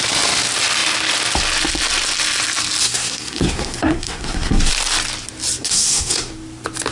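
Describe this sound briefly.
Plastic shrink wrap crinkling and tearing as it is peeled off cardboard journal boxes.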